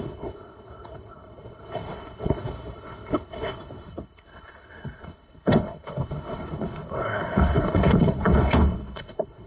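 Knocks and clattering of gear being handled in the back of a truck camper: a sharp click about halfway, then a burst of thuds and rattling near the end.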